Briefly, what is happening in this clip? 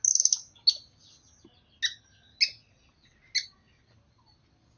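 Blue nuthatch calling.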